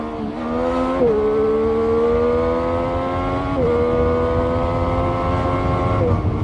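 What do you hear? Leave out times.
Triumph Street Triple 765 RS three-cylinder engine accelerating hard through the gears, its pitch climbing and breaking off briefly at each upshift.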